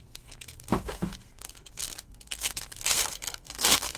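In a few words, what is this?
foil wrapper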